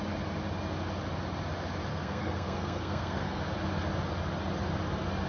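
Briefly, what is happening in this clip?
John Deere self-propelled forage harvester with a Kemper rotary corn head chopping standing corn.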